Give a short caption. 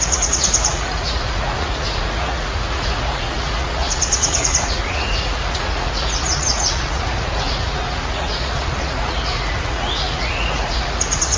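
Steady rain with birds calling.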